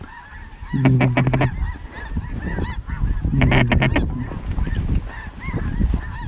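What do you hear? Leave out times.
Waterfowl calling in loud bursts of honking quacks.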